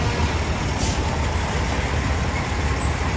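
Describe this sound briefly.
Low, steady rumble of idling vehicles in stopped traffic.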